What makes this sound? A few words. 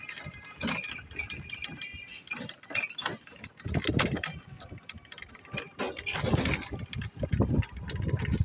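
motorcycle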